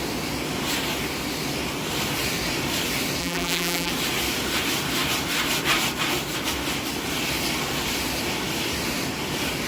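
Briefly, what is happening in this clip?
Flooded creek's whitewater rushing steadily over rocks.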